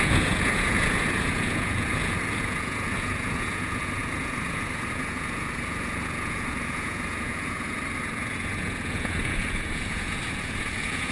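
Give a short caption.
Yamaha Ténéré motorcycle's single-cylinder engine running steadily under way, with wind rushing over the handlebar-mounted microphone.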